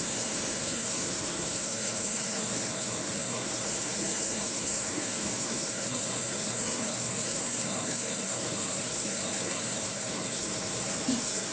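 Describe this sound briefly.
Beef-wrapped enoki mushrooms frying in a pan: a steady sizzle over a steady low mechanical hum.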